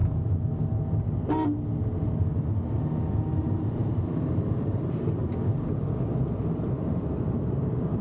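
Steady road and engine rumble inside a moving car, broken by short vehicle-horn toots: one about one and a half seconds in and two close together near the end.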